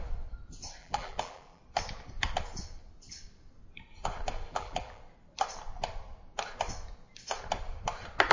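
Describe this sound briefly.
Computer mouse and keyboard clicking: short, sharp clicks in irregular small clusters, made while selecting and welding vertices in 3D-modelling software.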